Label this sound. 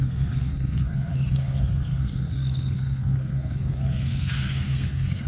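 insect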